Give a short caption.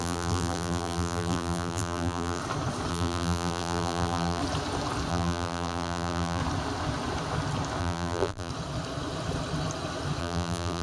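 Panko-breaded beef croquettes deep-frying in a small pot of oil: steady sizzling with constant fine crackling of the bubbling oil.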